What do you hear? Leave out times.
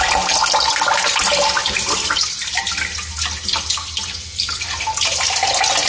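Water pouring from the open bottom of a chrome sink drain trap and splashing into a bucket of water as the clog is flushed out.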